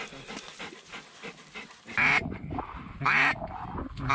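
Mallard duck call blown close by: three loud drawn-out hen quacks, about one a second, starting about two seconds in, after faint quick ticking.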